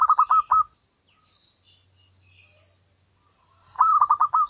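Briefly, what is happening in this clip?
Zebra dove (perkutut) calling.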